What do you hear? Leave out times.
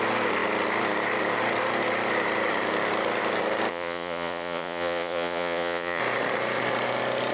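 Husqvarna gas chainsaw running and cutting into a block of white cedar.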